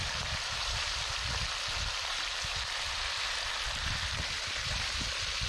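Pieces of fish frying in hot oil in a pan over a wood fire: a steady, even sizzle, with an irregular low rumble underneath.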